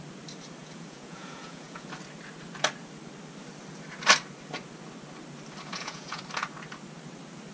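Small clicks and taps of hands working electrical wiring and hardware at a wall, over a faint steady hiss. The sharpest click comes about four seconds in, with a run of lighter clicks about two seconds later.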